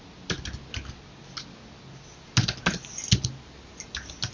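Computer keyboard keystrokes, typed in short scattered runs of a few clicks with pauses between.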